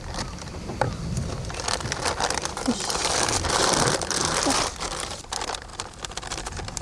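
Dry herabuna bait powder poured from its bag into a bowl, with the bag rustling and crinkling. A hissing pour is loudest from about three seconds in to nearly five.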